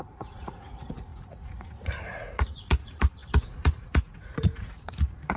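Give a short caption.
Stones knocked against each other by hand.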